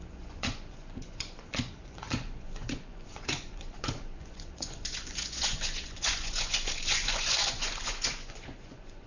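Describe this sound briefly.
Foil trading-card pack wrappers being torn open and crinkled in three longer bouts, with short clicks and flicks from cards being handled between them.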